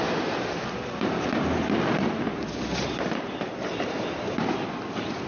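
Fireworks going off at street level: a bang at the start, then about eight sharp, irregularly spaced cracks and pops.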